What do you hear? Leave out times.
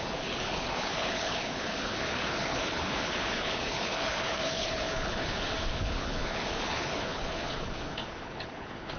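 Twin-engine Boeing 787 airliner at takeoff thrust as it lifts off and climbs away.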